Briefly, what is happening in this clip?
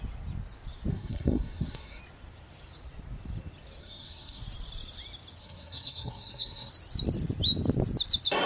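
Small birds chirping in short, high calls over wind buffeting the microphone in gusts.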